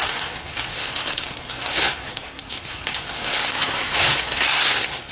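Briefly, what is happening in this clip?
Thin plastic bag around a folded shirt crinkling as it is handled, in irregular rustles.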